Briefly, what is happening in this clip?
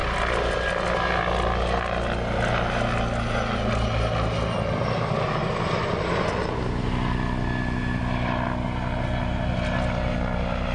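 Attack helicopter flying a display, its rotors and turbine engines running loudly and steadily.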